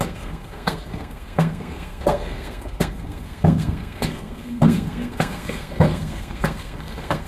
berlin, zionskirche, narrow stairway up the tower, squeaking leather jacket
Zionskirchstr., Berlin, Germany, 20 March 2011